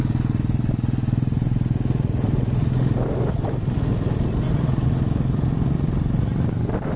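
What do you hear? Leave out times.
Motorcycle engine running at a steady cruise with road and wind noise.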